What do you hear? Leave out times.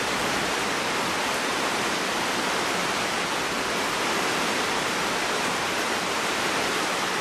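Tropical rain falling steadily: an even, hissing downpour with no distinct drops standing out.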